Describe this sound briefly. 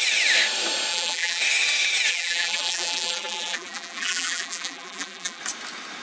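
A twist drill in a machine's drill chuck boring through a metal tube.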